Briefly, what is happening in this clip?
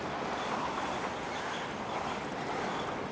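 Steady road and traffic noise heard from inside a moving car: tyres and engine running over the street.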